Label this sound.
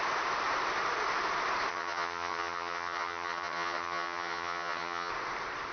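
applause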